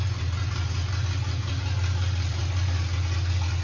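Lifted truck's engine idling with a steady, deep rumble.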